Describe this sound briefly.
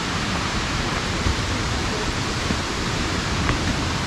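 Steady rush of a waterfall: an even noise from low to high pitches that never breaks.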